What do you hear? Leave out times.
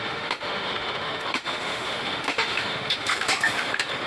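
Engine of a tractor-driven borewell pipe-lifting machine running steadily, with irregular sharp metallic knocks from the machine and pipe.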